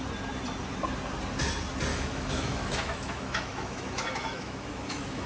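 Scattered metal clinks and knocks, about eight over a few seconds, as a car's steering rack is worked loose and lowered from under the car by hand, over a steady workshop hum.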